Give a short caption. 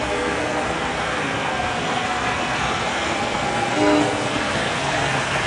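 Amtrak passenger train horn sounding a chord.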